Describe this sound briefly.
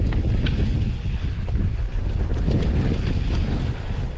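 Wind buffeting the microphone as a mountain bike rolls fast down a dirt trail, with tyre noise and the bike rattling.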